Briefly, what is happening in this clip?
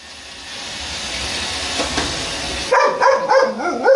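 A dog barking at a Roomba robot vacuum, in quick runs of several barks separated by pauses.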